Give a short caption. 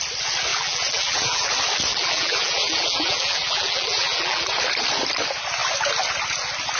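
Steady rush of shallow flowing water, with a few small clicks scattered through it.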